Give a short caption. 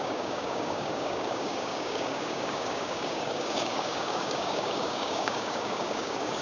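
Steady rush of the Tellico River, a fast mountain trout stream, flowing over rocks close by.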